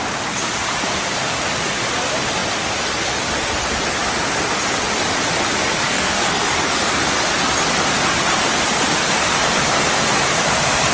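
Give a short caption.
Waterfall and rocky creek rushing: a steady, even rush of water that grows slowly louder.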